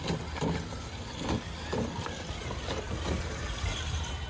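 Loose stones knocking and clacking in a run of about seven separate, irregular knocks, the loudest about half a second in, over a low steady rumble.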